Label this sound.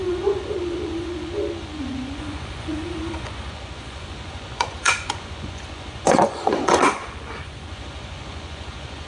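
dog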